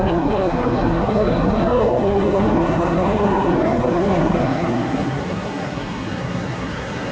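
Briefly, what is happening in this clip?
Airport apron ambience.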